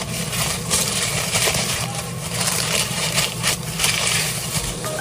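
Sandwich wrapping paper rustled and folded by plastic-gloved hands, with short crinkles and a tap or two as the wrap is pressed down. A steady low hum runs underneath.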